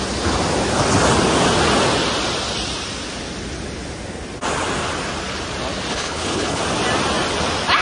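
Ocean surf washing onto the beach, with wind buffeting the microphone; the wash swells about a second in and then eases. Near the end there is a brief high-pitched squeal.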